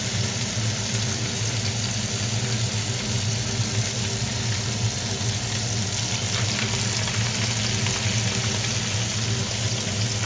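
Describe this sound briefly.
Capelin sizzling in oil in a nonstick frying pan as more fish are laid in, a steady sizzle over a low steady hum.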